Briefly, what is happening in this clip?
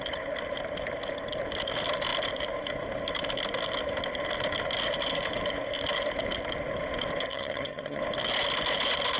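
Mountain bike rolling over loose gravel, heard through a handlebar-mounted camera: a steady rushing noise of tyres and wind with frequent sharp rattles and clicks from stones and the bike.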